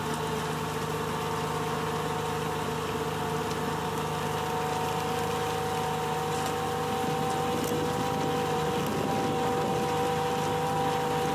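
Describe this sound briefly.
Kubota RTV 1140 CPX utility vehicle on Soucy rubber tracks driving through deep snow, its three-cylinder diesel running steadily with a constant whine over the engine's rumble.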